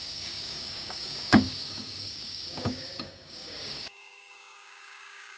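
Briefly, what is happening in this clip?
Sharp metal clanks and knocks as a steel workpiece and lathe dog are fitted between centers on a metal lathe, over a steady hiss.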